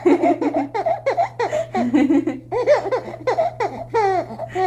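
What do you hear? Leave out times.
A baby laughing hard, in repeated peals of giggles and belly laughs.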